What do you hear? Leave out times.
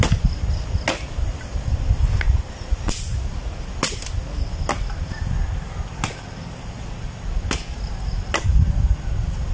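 Bolo machete chopping through dry, rain-soaked and rotten branches.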